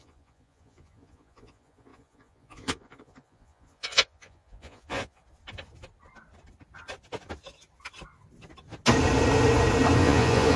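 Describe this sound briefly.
A few light clicks and knocks of metal tools being handled.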